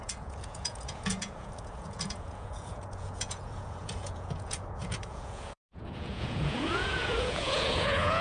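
A wood fire crackling and popping inside a small steel tent stove. Then, after a short break, a tent door zipper is pulled with a rasp that rises and falls in pitch, loudest near the end.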